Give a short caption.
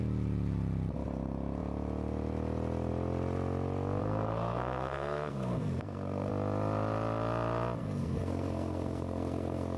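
2011 Hyosung GT250R EFI's 250 cc V-twin through a Musarri slip-on exhaust under way.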